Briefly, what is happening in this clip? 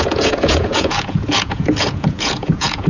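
Hand ratchet's pawl clicking in quick, uneven runs as a bolt is turned.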